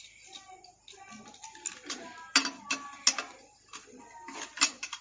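Irregular sharp metallic clicks and clinks of hand tools and metal engine parts being handled, some with a brief ring.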